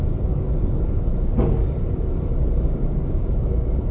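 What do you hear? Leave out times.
Moving car.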